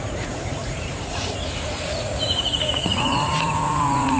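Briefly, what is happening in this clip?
Open rice-paddy ambience: birds calling in short chirps and trills over a steady high insect drone.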